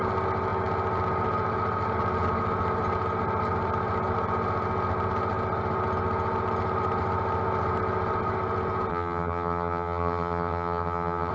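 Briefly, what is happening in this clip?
John Deere utility tractor's diesel engine running steadily at working speed while mowing tall grass, with a constant hum and whine and no change in pace.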